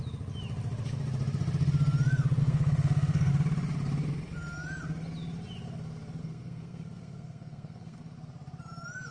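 A motor vehicle's engine passes, swelling to its loudest about one and a half to two and a half seconds in and then fading away. Over it, an Asian koel calls three short rising-then-falling notes spaced a few seconds apart, with some higher chirps alongside.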